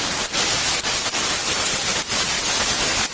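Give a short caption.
Angle grinder with a thin cut-off wheel cutting through steel bed-frame angle iron: a steady, hissing grinding noise.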